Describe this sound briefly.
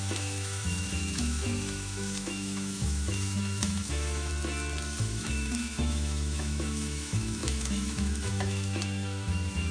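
Diced carrot and scallion sizzling in oil in a nonstick wok while being stirred and pushed around with a plastic spatula. Scattered light scrapes and taps of the spatula on the pan sound through the steady sizzle.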